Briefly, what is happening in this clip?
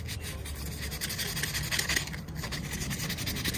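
Quick, repeated hand-rubbing strokes of a worn sheet scrubbed back and forth over a vintage Queen Barlow pocketknife's metal blades and bolsters.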